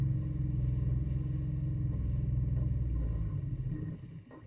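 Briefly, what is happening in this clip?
Jet ski engines running close by.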